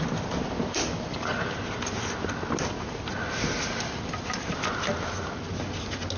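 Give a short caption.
Plastic ignition-coil electrical connectors clicking as they are pushed onto the coils and their locking tabs pushed home, a scatter of short sharp clicks amid light handling noise.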